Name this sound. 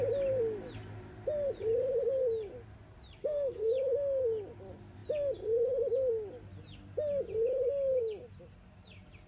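dove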